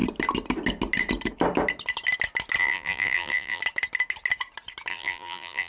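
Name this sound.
mixing bowl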